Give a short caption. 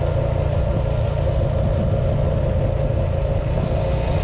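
Motorcycle engine running at a steady cruising speed, with wind buffeting the microphone as it rides: a constant rumble and hum with no change in pace.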